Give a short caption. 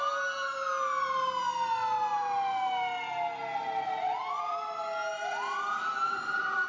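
Fire engine siren wailing, its pitch sweeping up and falling away again and again.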